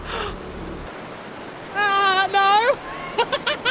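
A woman's voice giving two long, held, high exclamations, then a few quick syllables, over the steady rush of a river below. A low rumble stops about a second in.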